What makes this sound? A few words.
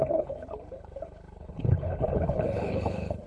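diver bubbles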